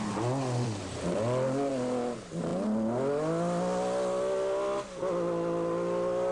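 MG Metro 6R4 rally car's V6 engine revving hard on a gravel stage, its pitch climbing and dropping several times as the driver lifts and changes gear, with short breaks about two and a half seconds in and again about five seconds in.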